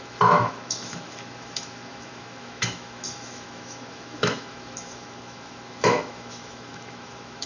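Turkey wings dropped one at a time into a cooking pot: four thuds about one and a half seconds apart, the first the loudest, with a few small clicks between them.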